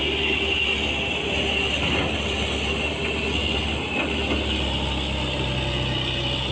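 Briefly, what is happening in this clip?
JCB JS140 tracked excavator's diesel engine running steadily under load, with a steady high whine above it, as the machine dumps, swings and digs.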